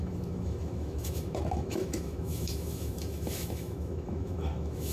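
Plastic spice jars and a salt canister being handled: scattered clicks and light knocks, with one sharper knock about two seconds in, over a faint steady hum.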